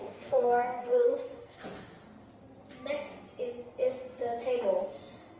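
Only speech: a child's voice in two short, halting phrases with a pause between.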